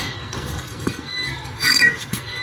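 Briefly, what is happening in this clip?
Fired clay bricks clinking and knocking against each other as they are set by hand into a herringbone brick floor.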